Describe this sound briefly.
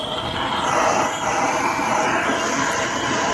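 Gas torch burning with a steady roar while heating a medium-voltage cable joint.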